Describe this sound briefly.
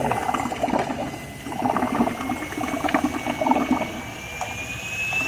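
Homemade trolling motor, a geared Porta-Band bandsaw motor running on 24 volts, whining with a pitch that steps up and keeps rising as it speeds up, while its 3D-printed prop churns and splashes the water in a plastic tub.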